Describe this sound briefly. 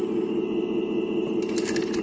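Rocks clatter into the steel bed of a model dump truck as an RC hydraulic excavator empties its bucket.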